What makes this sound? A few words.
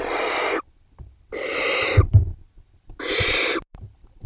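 barn owl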